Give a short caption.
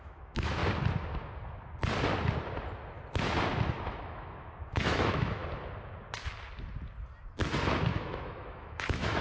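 Black-powder salute guns (Böller) firing one after another in a rolling salute.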